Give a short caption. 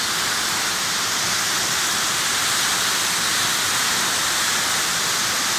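Steady rushing of a tall waterfall pouring down a rock face, with a few faint high chirps now and then.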